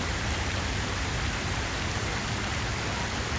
Karlsplatz fountain, Vienna
binaural recording of the big fountain at Karlsplatz
Vienna, Austria, 8 August 2011